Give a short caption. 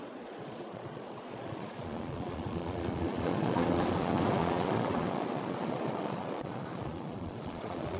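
Choppy sea waves washing against a breakwater.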